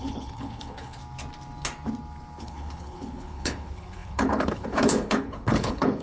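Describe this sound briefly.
Nut driver working the screws of a condenser unit's sheet-metal cabinet panel: scattered clicks, knocks and metal rattles.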